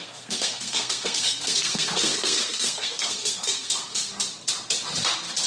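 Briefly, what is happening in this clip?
Black Labrador scrabbling after a giant tennis ball on a hardwood floor: a steady run of irregular clicks and scrapes from its claws on the wood and its mouth and teeth working at the ball.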